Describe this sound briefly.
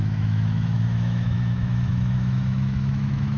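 A motor vehicle engine running loud and steady, its pitch slowly rising throughout as it speeds up.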